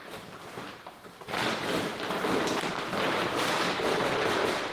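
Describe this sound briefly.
Fabric carry bag rustling and swishing as a folded camping cot is pulled out of it, with knocks and rattles from the cot's folded metal frame.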